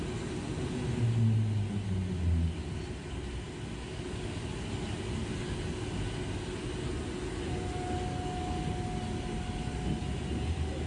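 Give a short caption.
TrolZa-62052.02 trolleybus running, heard from inside: steady road and running noise with a low electric hum.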